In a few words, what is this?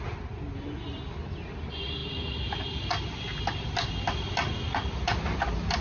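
knocking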